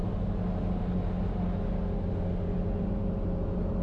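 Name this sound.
vehicle engine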